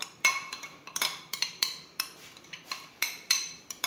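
Metal spoon scraping and knocking against the inside of a glass bowl, emptying out thick green masala paste: repeated ringing clinks, about three a second.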